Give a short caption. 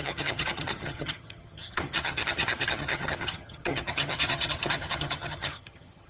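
A coin scraping the latex coating off a scratch-off lottery ticket, faint and quick, in runs of rapid strokes broken by short pauses.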